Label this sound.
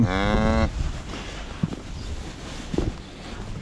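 cow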